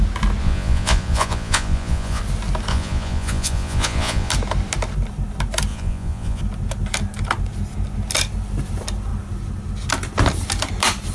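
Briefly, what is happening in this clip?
Laptop hard-drive access cover being pressed back into place on the underside of a Lenovo IdeaPad 510: scattered light plastic clicks and taps from the cover's clips and fingers on the case.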